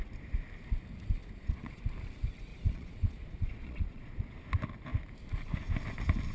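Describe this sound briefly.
Wind buffeting the microphone and water washing against the jetty rocks, in uneven gusts and low thumps.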